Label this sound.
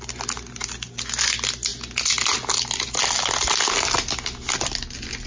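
card pack wrapper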